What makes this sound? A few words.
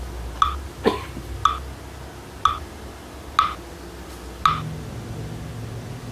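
ticking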